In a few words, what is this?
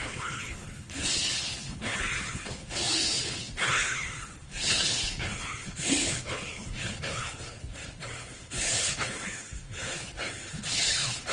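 breathing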